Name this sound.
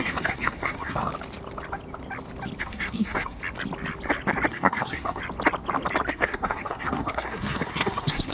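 duck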